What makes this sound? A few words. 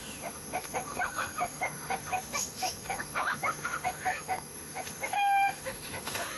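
chicken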